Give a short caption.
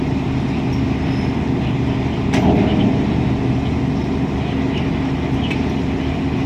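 Heavy machinery running with a steady drone and hum, with a few short knocks.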